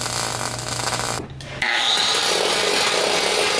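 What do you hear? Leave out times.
A run of metal-shop sounds.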